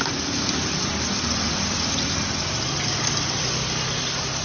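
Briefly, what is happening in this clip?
Pork belly slices sizzling steadily on a round tabletop grill plate.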